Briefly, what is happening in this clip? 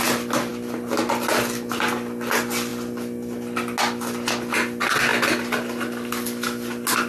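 Packaging of a diecast toy truck being opened by hand: irregular crackling, clicking and tearing of plastic and card.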